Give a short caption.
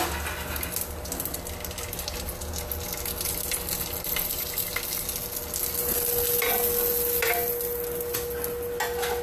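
French toast sizzling in an electric skillet, with scrapes and sharp taps of a slotted spatula against the pan.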